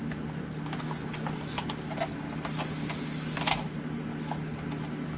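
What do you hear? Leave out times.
Scattered light plastic clicks and taps as a front wheel and tyre are handled and fitted onto a 1/10 RC buggy's front axle.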